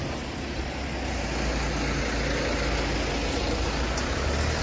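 Steady low hum of an idling vehicle engine, with a short click about four seconds in.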